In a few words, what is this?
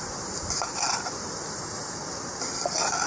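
insects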